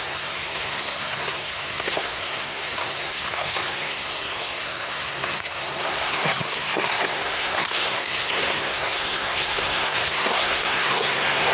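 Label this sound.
floodwater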